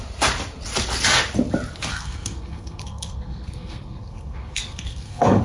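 A plane iron rubbed on a diamond sharpening plate stops just after the start. A few short clatters of handling follow, then a single loud knock near the end.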